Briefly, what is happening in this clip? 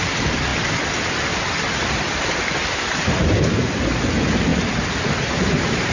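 Steady rain falling, with irregular low rumbles.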